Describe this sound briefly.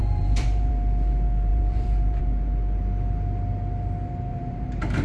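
Ride inside a moving electric train.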